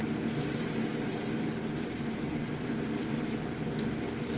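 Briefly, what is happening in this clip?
Black shower cap being handled, with its fabric rustling and the strap's buttons clicking as it is tightened and pulled on, over a steady hum.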